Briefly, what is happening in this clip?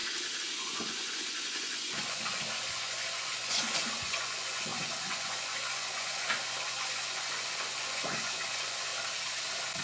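Bathroom sink tap running steadily, a constant rushing hiss, with a few faint knocks and clicks.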